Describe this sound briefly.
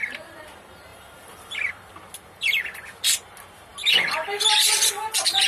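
A young budgerigar squawking as it is held in the hand and dosed with liquid medicine from a dropper: a few short high chirps.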